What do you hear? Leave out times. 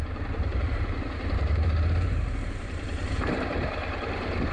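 Honda NC750X parallel-twin motorcycle being ridden, its engine running under heavy wind rumble on the camera microphone.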